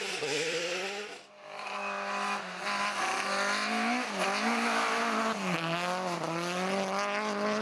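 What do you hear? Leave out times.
Rally car engines revving hard and falling away again and again through gear changes as the cars pass one after another. The sound changes abruptly a few times, and one stretch carries a deep rumble.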